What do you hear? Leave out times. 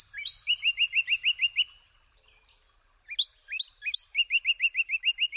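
Songbirds singing. A run of quick falling notes gives way to two loud phrases, each of sharp falling notes ending in a fast trill, with scattered short chirps before and after. A low steady rumble lies underneath.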